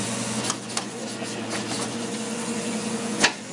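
Rear-loading garbage truck engine idling with a steady hum. Near the end, a sharp clack as the packer control lever is worked, then the engine speeds up with a rising pitch as the compactor is engaged.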